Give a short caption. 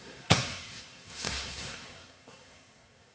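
Bodies hitting a grappling mat as a butterfly sweep lands.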